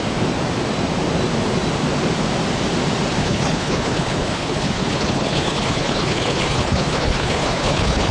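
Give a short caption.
Wind blowing through riverside trees, a steady rustle of leaves, with a few short low buffets of wind on the microphone.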